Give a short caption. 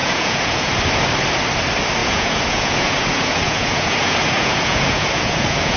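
Heavy rain pouring down onto a wet street, a steady, even hiss of water.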